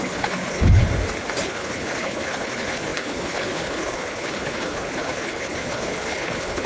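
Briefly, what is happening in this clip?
Rain falling steadily, a faint even hiss with scattered small drip ticks.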